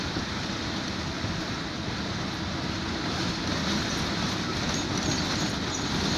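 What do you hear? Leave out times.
Steady running noise of a moving bus heard from a seat at an open window: engine drone and low road rumble with rattle and wind noise, no change through the stretch.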